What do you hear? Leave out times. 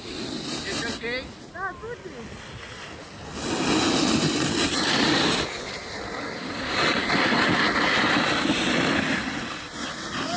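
Snowboard sliding and scraping over packed snow in several long swishes.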